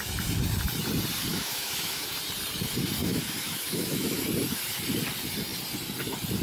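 Aerosol spray cans hissing continuously as paint is sprayed onto a car's body, with irregular low rumbling underneath.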